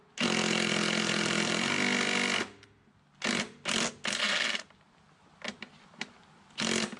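Cordless power driver running on the magneto mounting bolts of a Kohler mower engine, in two long runs with several short bursts and a couple of clicks between them; the bolt is stuck.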